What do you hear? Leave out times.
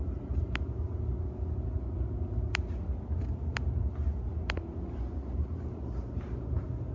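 Steady low hum in a small tiled restroom.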